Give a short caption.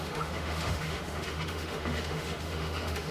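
A cleaver knocking on a plastic cutting board a handful of times while cutting scallions.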